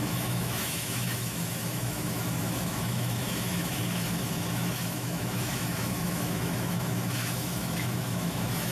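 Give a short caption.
Beef, kimchi and scallions sizzling as they are stir-fried in a steel wok over a gas flame, with a wooden spatula scraping and tossing them now and then. A steady low hum runs underneath.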